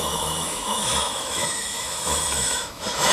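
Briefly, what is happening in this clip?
A man snoring while asleep.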